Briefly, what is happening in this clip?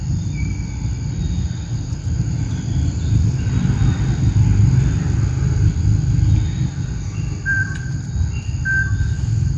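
Outdoor woodland ambience: a steady high insect drone over a low rumble.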